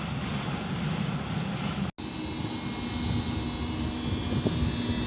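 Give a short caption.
A steady rumbling noise.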